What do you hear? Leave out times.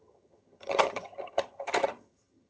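A small clear plastic bag of tiny wooden model-ship fittings being handled and opened: a few short bursts of plastic crinkling.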